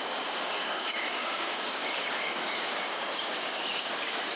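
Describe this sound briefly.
Outdoor ambience of insects holding a steady high drone, several tones at once, over a broad even hiss.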